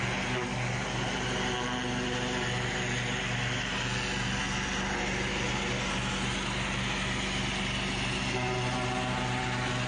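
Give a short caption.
Pressure washer's small engine running steadily under load, with the hiss of the water jet spraying against brick and concrete.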